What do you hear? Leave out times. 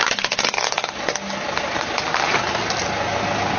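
Hard plastic toys cracking and snapping as a car tyre rolls over them.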